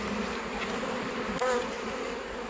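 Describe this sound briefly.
Honeybee colony buzzing in an opened hive, a steady low hum.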